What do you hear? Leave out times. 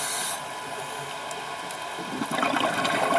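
Scuba diver breathing through a regulator, heard underwater.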